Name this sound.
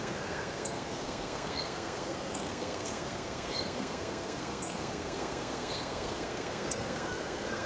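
bird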